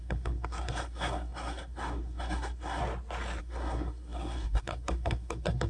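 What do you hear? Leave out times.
Fingers tapping on a cardboard figure box for ASMR: many quick, irregular taps.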